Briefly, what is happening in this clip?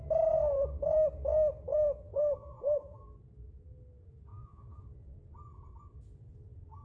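Spotted dove cooing.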